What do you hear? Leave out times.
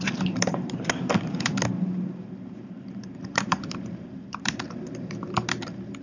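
Typing on a computer keyboard: uneven clusters of quick key clicks with short pauses between them.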